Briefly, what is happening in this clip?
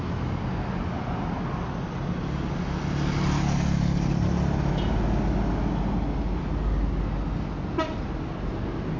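Road traffic passing close by: several vehicles go by one after another, their engine and tyre noise swelling and fading.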